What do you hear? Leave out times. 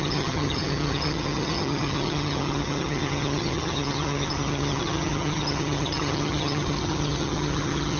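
Steady low engine drone with a continuous rumble of traffic-like noise.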